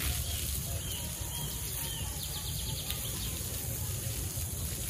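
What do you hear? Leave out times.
Birds chirping in repeated short high notes over a steady outdoor background hiss.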